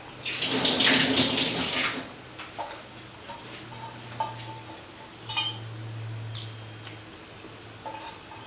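A splashing pour of water into a cooking pot lasts under two seconds, starting about half a second in. It is followed by a few light metallic clinks against the pot, over a low steady hum.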